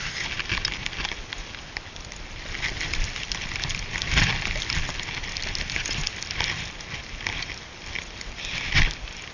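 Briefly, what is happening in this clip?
Skis sliding through deep snow, hissing in repeated bursts as the skier turns down the slope, over a steady rumble of wind on the body-mounted camera's microphone. A few sharp knocks cut through.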